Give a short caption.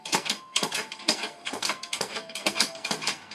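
Everlast leather speed bag being punched continuously, a rapid, even rattle of strikes as the bag rebounds on its swivel.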